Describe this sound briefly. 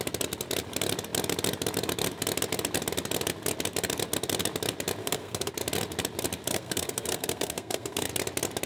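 A drag race car's open-exhaust engine idles loudly, with a fast, choppy pulse.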